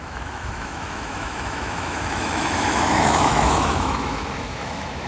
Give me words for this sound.
Sound effects > Vehicles
car sunny 10
car, engine, vehicle